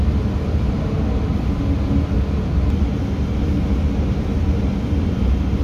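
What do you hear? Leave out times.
Steady low background rumble, even in level, with no distinct knocks or strokes.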